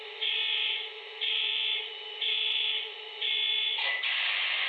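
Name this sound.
model train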